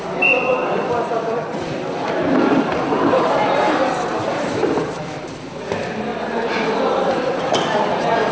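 Several voices talking in a large, echoing hall, with a few sharp knocks along the way.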